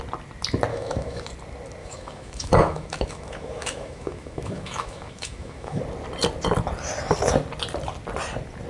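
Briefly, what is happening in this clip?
Close-miked chewing of a mouthful of rice and curry eaten by hand.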